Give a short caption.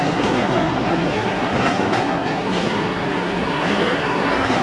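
R188 subway train on the 7 line pulling out and running away into the tunnel.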